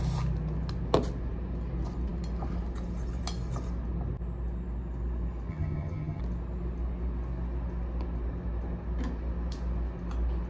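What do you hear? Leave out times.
A metal spoon clinking and scraping on a ceramic plate and on the cups while cake batter is spooned into silicone cupcake cups. There are scattered sharp taps.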